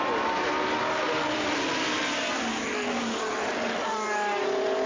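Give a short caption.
A pack of classic endurance racing cars, sports prototypes and GT cars, accelerating through a corner at a race start. Many engines are heard at once, loud and steady, their pitches rising and falling as the cars pass and change gear.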